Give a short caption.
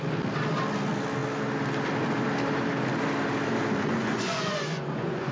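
Circle-saw firewood processor running with a steady mechanical drone.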